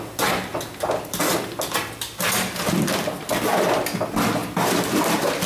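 A run of irregular scraping and rustling strokes, several a second, from paintings being worked over and destroyed by hand.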